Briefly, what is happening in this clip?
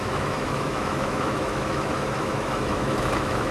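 Steady running noise of a Citroën car heard inside its cabin while driving: an even rush of engine and tyre noise with a faint steady hum.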